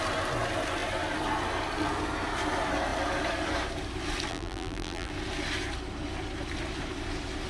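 The engine-driven pump of a septic-tank suction truck running steadily as a continuous low drone.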